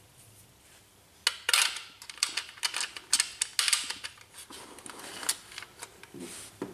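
Small metal contact being pressed into the black plastic frame of a Brother HL-1110 laser printer by hand: a run of light clicks and scrapes of metal on plastic. It starts about a second in and stops near the end.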